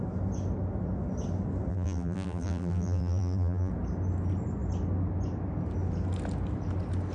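Forest ambience: a low steady hum, with short high chirps repeating about once a second. From about one and a half seconds in, scattered light clicks and rustles join in.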